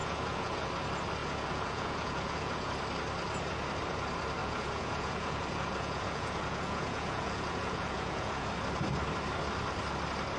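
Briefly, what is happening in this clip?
Heavy truck's diesel engine running steadily.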